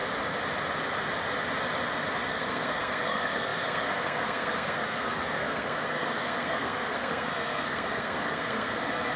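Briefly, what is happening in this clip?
Engine of a remote-controlled tracked house tug running steadily as it crawls along, pulling a modular home.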